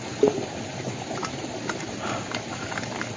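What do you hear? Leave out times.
Footsteps on a wet, stony trail: irregular clicks and knocks of boots on rock and gravel over a steady hiss of rain.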